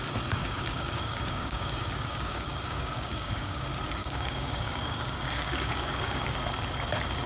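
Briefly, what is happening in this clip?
Batter-coated vegetable slices shallow-frying in hot oil in a pan: a steady sizzle with frequent small pops and crackles.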